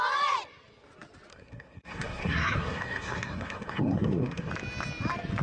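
Young footballers shouting a team chant together in a huddle, breaking off about half a second in; after a short lull, scattered children's shouts and calls.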